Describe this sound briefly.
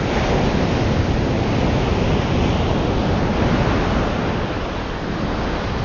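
Ocean surf breaking and washing up a sandy beach.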